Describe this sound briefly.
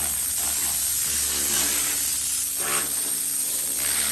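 A small engine runs with a steady hum under spray hiss.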